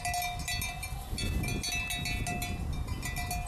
cows with bells, st. gallen
the sound of switzerland... recorded aug 30th, 2008.